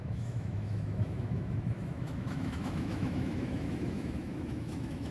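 Roller coaster train running on a Rocky Mountain Construction I-Box steel track, a steady rumble that swells a little midway.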